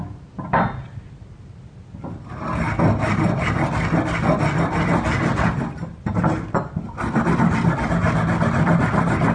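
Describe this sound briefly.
A rusty steel knife blade is scrubbed by hand with a block, scouring off the rust.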